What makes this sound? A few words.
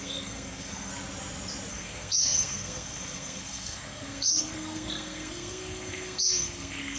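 bird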